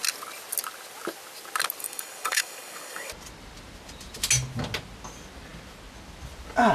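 Scattered sharp clicks and knocks of metal parts being handled and worked into a car's transmission tunnel by hand: a gearbox mounting plate and its bolts being fiddled into place. A faint low hum starts about three seconds in.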